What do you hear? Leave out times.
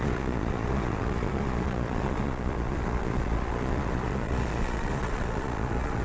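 Cruiser motorcycle engine running hard at speed, heard from the rider's helmet with heavy wind rush.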